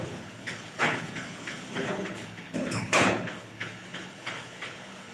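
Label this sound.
knocking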